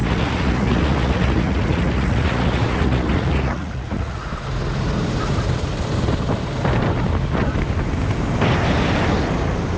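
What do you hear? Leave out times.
Rental go-kart engine running flat out at racing speed, heard from onboard, with heavy wind buffeting on the camera microphone.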